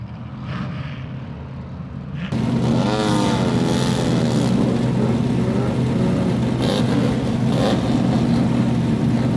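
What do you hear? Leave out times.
Several off-road race buggies' engines running, with repeated revs rising and falling over a steady drone.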